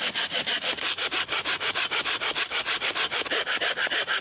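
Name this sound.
wood cutting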